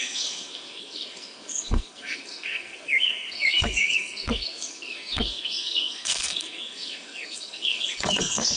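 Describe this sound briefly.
Sharp clicks and knocks from small miniature model pieces being handled and set down, about a dozen at irregular intervals, over birds chirping.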